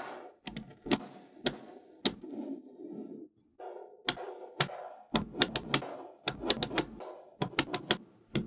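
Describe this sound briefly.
Small magnetic balls clicking and snapping together in quick rattling runs as they are handled and joined. The runs come in bursts separated by brief silences.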